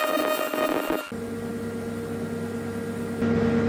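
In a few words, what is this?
TIG welder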